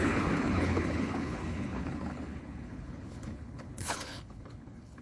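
Traffic noise from a vehicle going by, loudest at the start and fading away over a few seconds, over a low steady hum. About three and a half seconds in comes a short rasp from the speaker wires being handled.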